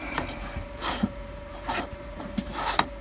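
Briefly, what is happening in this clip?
A small canvas being slid, turned and set down on a countertop by hand: repeated scraping rubs with several sharp taps.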